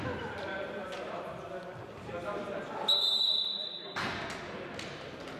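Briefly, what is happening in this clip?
A referee's whistle.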